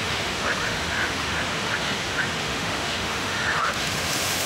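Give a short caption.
A chorus of frogs croaking: many short, quack-like calls at scattered pitches, one overlapping the next, over a steady background hiss.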